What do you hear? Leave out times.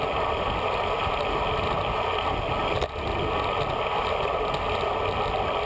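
Steady rushing wind and road noise picked up by a handlebar-mounted GoPro Hero HD on a moving road bike, with a few brief knocks.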